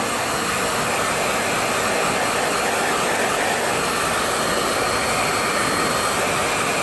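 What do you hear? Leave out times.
Hair dryer blowing steadily while a freshly bathed puppy's coat is dried.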